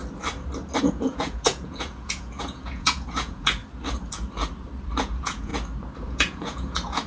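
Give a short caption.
Raw cucumber being bitten and chewed with the mouth close to the microphone: a faint, irregular run of crisp crunches and clicks.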